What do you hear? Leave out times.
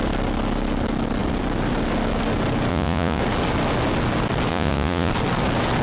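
3W two-stroke gasoline engine of a large radio-controlled aerobatic plane running in flight, heard loud from on board along with wind rush. The engine note shifts up and down several times.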